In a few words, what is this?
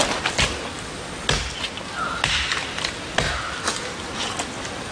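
knife chopping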